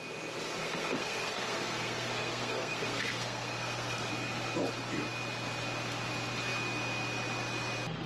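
Steady machine hum and hiss from a running motor or pump, with a thin high whine over it and a few light knocks. It cuts off suddenly near the end.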